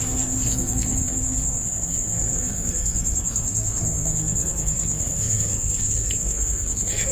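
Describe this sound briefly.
A steady, high-pitched chirring of insects in the background, under soft, irregular clicks and smacks of eating: a hand mixing rice on a plate and chewing.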